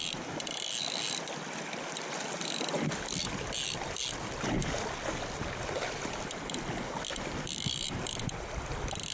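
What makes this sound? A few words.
fly reel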